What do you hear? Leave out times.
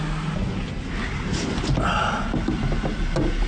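Scattered plastic clicks and knocks as a car's roof grab handle and headliner trim are handled and worked loose.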